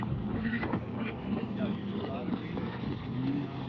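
Steady low engine hum of a motorized watercraft on a lake, with faint voices over it.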